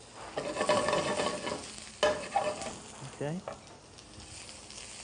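Leeks and shiitake mushrooms sizzling in hot oil in a stainless steel sauté pan while a utensil stirs them, with a sharp knock about two seconds in.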